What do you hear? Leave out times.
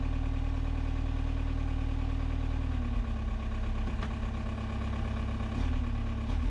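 Forklift running steadily.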